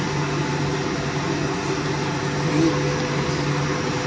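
Steady low machine hum over a faint hiss, with a person's drawn-out voice trailing off in the first moment.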